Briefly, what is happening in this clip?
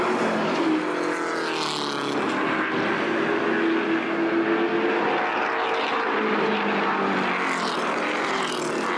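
A pack of pickup-bodied race trucks running at racing speed on a paved oval, engines rising and falling in pitch as they come off and into the turns. Trucks pass close by several times, each with a quick sweep in pitch.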